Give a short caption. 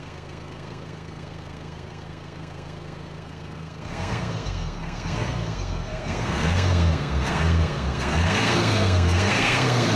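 Subaru Impreza 2.0-litre boxer turbodiesel on its stock exhaust, heard at the tailpipe: idling steadily.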